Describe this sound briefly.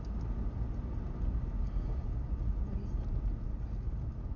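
Cabin noise of a Jeep Renegade Trailhawk driving on a gravel road: a steady low rumble from the tyres and drivetrain, with small rattles and clicks over it.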